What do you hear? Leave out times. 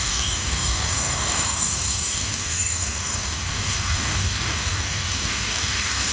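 Slow freight train passing close by.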